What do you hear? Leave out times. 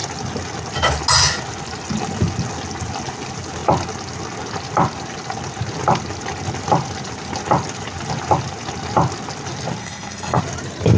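Pot of chickpea and potato stew simmering under a glass lid.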